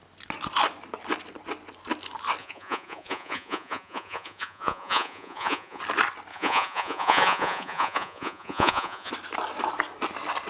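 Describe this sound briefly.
Close-miked chewing and crunching of crispy fried food, a Burger King fried chicken sandwich and onion rings.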